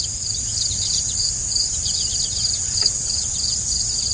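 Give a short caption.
Outdoor insect chorus.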